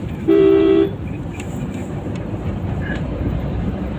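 A car horn sounds once for about half a second, a steady pitched toot, over the steady rumble of engine and road noise inside a moving car's cabin.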